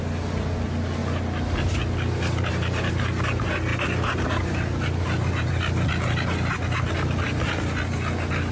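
Pocket American Bully dog panting quickly and rhythmically with its mouth open, over a steady low hum.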